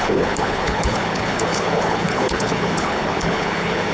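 Computer keyboard being typed on: light key clicks at an irregular pace, in short runs with gaps between.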